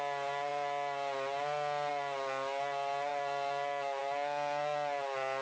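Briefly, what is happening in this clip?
Modified Stihl MS661 two-stroke chainsaw ripping lengthwise through a log in a chainsaw mill at full throttle.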